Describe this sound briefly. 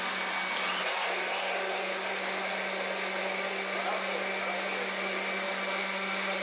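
Countertop blender motor running steadily, pureeing chopped sweet potato with water into a thick liquid.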